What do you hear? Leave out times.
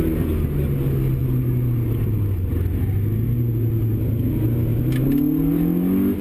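Opel Kadett GT/E rally car's four-cylinder engine heard from inside the cabin, driven hard: the revs climb, fall back as the car slows, and drop sharply at gear changes several times.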